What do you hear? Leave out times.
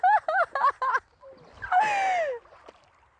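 A woman squealing and yelping at the shock of icy river water underfoot while wading barefoot. It opens with a long falling squeal.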